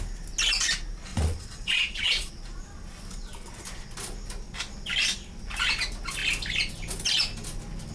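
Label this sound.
budgerigar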